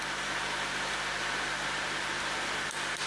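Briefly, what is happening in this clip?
A steady mechanical hum and hiss.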